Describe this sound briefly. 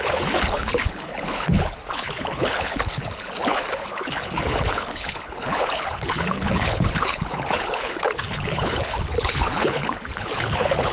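Kayak paddling on calm water: paddle blades dipping and splashing with dripping water, and a few sharper knocks.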